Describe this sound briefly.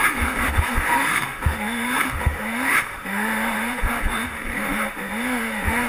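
Dirt bike engine being ridden hard, its revs climbing and dropping again and again as the rider works the throttle and shifts gears, with wind buffeting the microphone.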